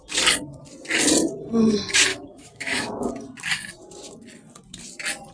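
Sandalled footsteps scuffing along a concrete path, a short scrape roughly every second.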